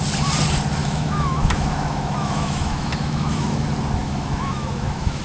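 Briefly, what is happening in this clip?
Waterfowl calling: scattered short, goose-like honking calls over a steady low hum, with a few brief knocks.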